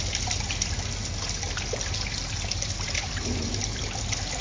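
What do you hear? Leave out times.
Steady trickle and splash of water into a koi pond, with small splashes from koi churning at the surface.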